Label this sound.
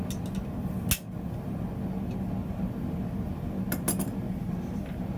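hammer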